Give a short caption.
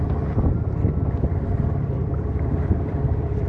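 Wind buffeting the microphone over water rushing and splashing against the hull of a moving wooden boat, with a motor's steady drone underneath.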